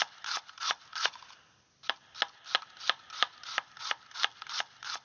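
Knife chopping baby bella mushrooms on a cutting board: a steady run of sharp cuts, about three a second, with a short pause about two seconds in.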